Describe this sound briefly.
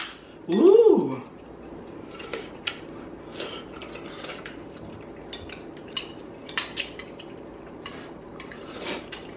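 Metal spoons clinking and scraping against glass soup bowls, scattered light clicks as soup is spooned up and eaten.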